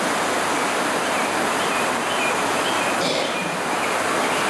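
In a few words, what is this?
rain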